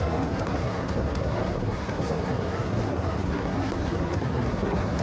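Steady engine and tyre noise heard inside the cab of a motorhome driving along a wet dirt road, with a few faint ticks.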